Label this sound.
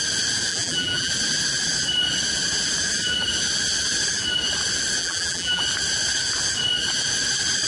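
cicada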